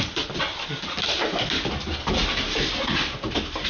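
A yellow Labrador retriever puppy moving about on a wooden porch deck: irregular short clicks and knocks of paws and steps on the boards.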